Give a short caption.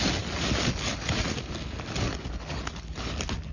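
Packaging crinkling and rustling as a shipping package is opened and unpacked by hand, with scattered small clicks and knocks.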